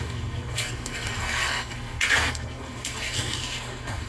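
Metal spoon stirring thick creamy sauce in a metal pan, scraping and clinking against the pan, with the sharpest clink about two seconds in.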